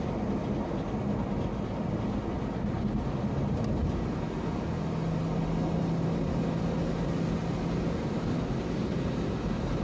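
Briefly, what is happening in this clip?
Steady road and engine noise of a car driving, heard inside the car's cabin.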